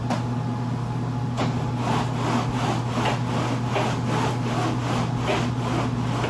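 A window roller shade being raised by hand-over-hand pulls on its cord: a run of short rasping strokes, about three a second, over a steady low hum.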